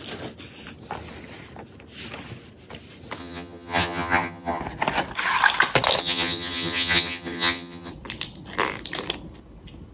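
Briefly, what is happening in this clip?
Intermittent eating and tableware sounds in a quiet room: a metal spoon clicking and scraping in a ceramic bowl, with several short bursts of crinkling.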